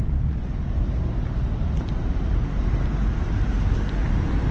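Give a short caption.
Wind buffeting the camera microphone: a steady, uneven low rumble over a wash of outdoor harbourside noise, with a few faint short ticks.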